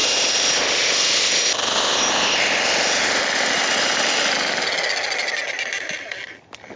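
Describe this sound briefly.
TR Industrial 120-volt corded electric jackhammer with a ground rod driver bit running, driving a rebar pin into the ground.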